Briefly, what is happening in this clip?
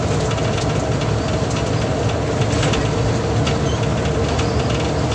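Cabin noise of a BRTC bus cruising on the highway: a steady drone of engine and tyre noise with scattered rattles and clicks from the bodywork.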